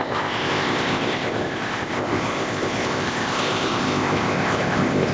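Steady rushing road and wind noise of a motorcycle ride through town traffic, with the engine running underneath; it gets louder about half a second in.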